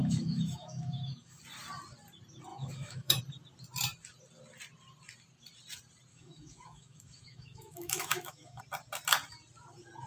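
Dry coconut husk fibre being torn and scraped off a sprouting coconut by hand and with a knife, heard as scattered crackling scrapes. A quick run of them comes about seven and a half to nine seconds in.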